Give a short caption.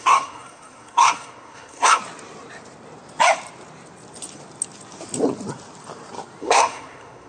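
A dog barking in play.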